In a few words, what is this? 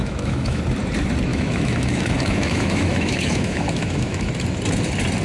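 model train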